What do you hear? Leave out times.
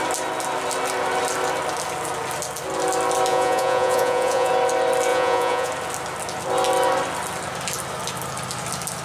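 Diesel locomotive's air horn sounding a multi-note chord in a series of long blasts.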